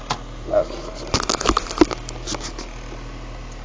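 Handling noise from a handheld camera being swung around: a cluster of sharp clicks and knocks, densest and loudest about halfway through, over a low steady hum.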